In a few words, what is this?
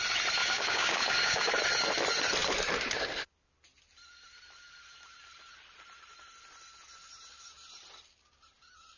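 gear motor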